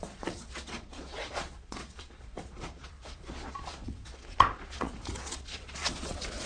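Scuffling of people moving at close quarters: shuffling footsteps and clothing rustling irregularly, with one sharp knock a little under four and a half seconds in.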